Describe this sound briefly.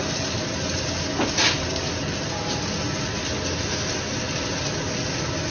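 Kitchen range hood fan running with a steady whoosh and low hum.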